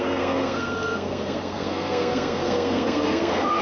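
Caterpillar wheel loader's diesel engine running as it carries a car on its forks, its pitch rising in the last couple of seconds as the engine revs up.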